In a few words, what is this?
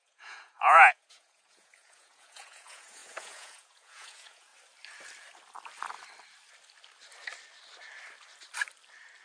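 human breath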